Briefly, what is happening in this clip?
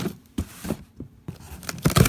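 Cardboard shipping box being torn open by hand: the packing tape and paper shipping label rip in a string of short tears, and the flaps scrape and rustle.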